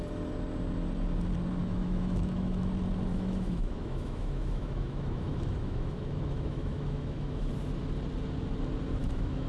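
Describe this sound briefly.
Škoda Rapid 1.2 TSI's turbocharged four-cylinder petrol engine heard from inside the cabin while driven hard, its pitch climbing and dropping in steps as it revs through the gears, over steady low road and tyre rumble.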